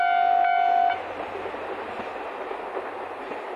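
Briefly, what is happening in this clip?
Level crossing alarm ringing a steady pitched tone over the rail noise and wheel clatter of a KiHa 261 series diesel express running past.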